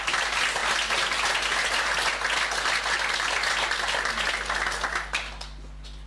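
Audience applauding, a dense run of clapping that dies away about five and a half seconds in.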